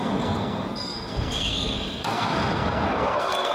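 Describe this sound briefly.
Volleyball rally in a large sports hall.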